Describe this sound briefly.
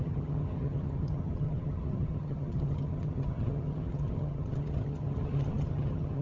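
Inside the cabin of a 2016 Vauxhall Corsa 1.4-litre manual, engine and tyre noise make a steady low rumble as the car drives along at about 20 to 26 mph.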